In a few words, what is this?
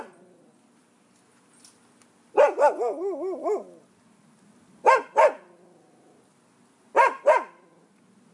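dog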